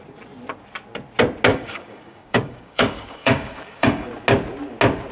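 Small hatchet hammering larch shingles onto roof battens: sharp wooden knocks, a few light taps about half a second in, then heavier blows about two a second.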